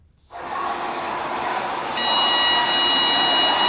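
A steady rushing hiss starts suddenly about half a second in. From about two seconds in, a car's parking-sensor warning sounds over it as one continuous high tone, the solid tone that signals an obstacle very close.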